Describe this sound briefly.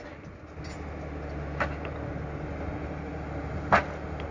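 Timberpro 840B forwarder's diesel engine running steadily.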